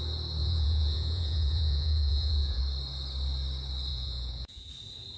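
Crickets trilling steadily over a low rumble. The rumble drops away suddenly about four and a half seconds in, while the trilling goes on.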